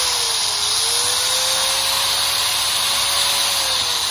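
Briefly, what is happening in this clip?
Hitachi 100 V, 720 W angle grinder running free with no load: its whine rises as it starts, holds steady.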